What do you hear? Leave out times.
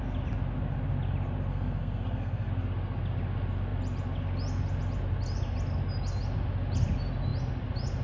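Steady low drone of a diesel locomotive engine, TasRail's TR08 approaching the crossing.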